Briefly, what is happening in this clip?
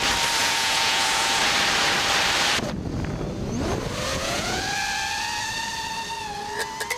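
A 5-inch FPV racing quadcopter's brushless motors and three-blade props whining, with the pitch swinging up and down as the throttle changes, and air rushing over the onboard camera.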